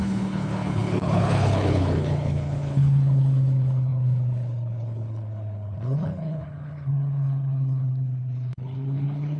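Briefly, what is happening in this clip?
2022 Audi RS3's turbocharged 2.5-litre five-cylinder through an AWE Track Edition exhaust, accelerating hard past on the road.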